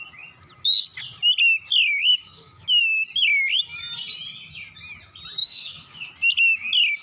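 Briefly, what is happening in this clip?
Oriental magpie-robin singing: long runs of rapid, varied whistles and chirps, short notes sweeping up and down, broken by brief pauses.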